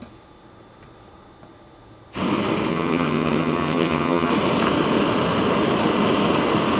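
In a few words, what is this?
gas stove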